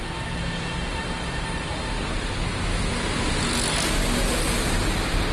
Neili Station, Taoyuan - Station hall
Station hall, Broadcast station message, Sony PCM D50 + Soundman OKM II